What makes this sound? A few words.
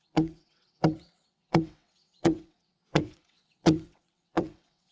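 axe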